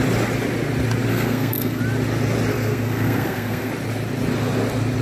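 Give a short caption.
Boat engine running steadily with a low, even hum.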